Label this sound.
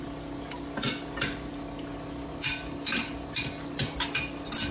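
baking dish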